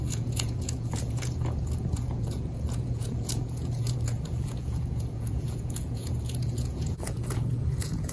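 Rabbit chewing curly kale leaves: a quick, irregular run of small crisp crunches, several a second.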